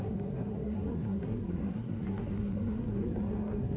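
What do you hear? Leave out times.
SVARZ-MAZ-6235.00 trolleybus heard from on board: running noise over a steady electric hum, with the drive's pitch sliding down as it slows.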